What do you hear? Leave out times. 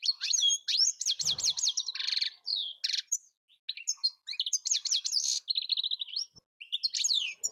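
European goldfinch singing.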